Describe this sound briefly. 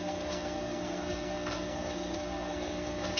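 Steady machine hum with several fixed pitches.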